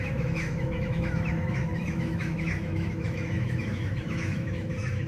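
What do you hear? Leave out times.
A flock of birds squawking and calling, crow-like, over a steady low drone.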